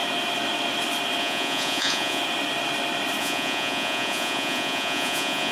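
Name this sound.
fan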